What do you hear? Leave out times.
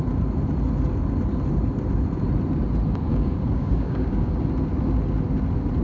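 Jet airliner cabin noise in flight, heard from inside the cabin: a steady low drone of engines and rushing air, with a faint steady hum riding on it.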